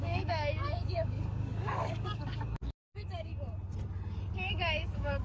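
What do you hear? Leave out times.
Auto-rickshaw engine and road noise, a steady low rumble heard from inside the open passenger cab.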